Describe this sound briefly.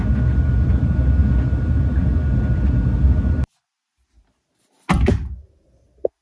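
A laundry machine's drum starting to turn with a load of clothes tumbling inside.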